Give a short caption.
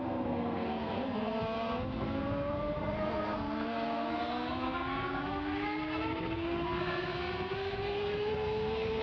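Yamaha FZ6 inline-four engine accelerating hard through the gears, its pitch rising and falling several times.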